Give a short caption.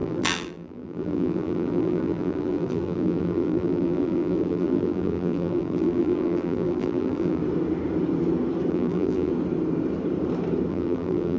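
Ball-peen hammer striking hot 5160 knife steel on an anvil.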